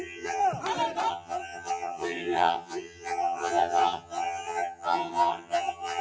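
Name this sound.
crowd chanting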